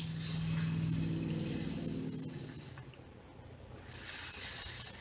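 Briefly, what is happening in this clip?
Plastic zip bags of diamond painting drills crinkling as they are opened and handled, with many small clicks and patters as the little drills are tipped into a tray and into small plastic storage pots.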